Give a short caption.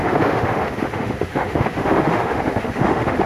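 Express train running, heard from on board: a steady rumble with frequent irregular knocks and rattles, and wind on the microphone. It grows slowly louder.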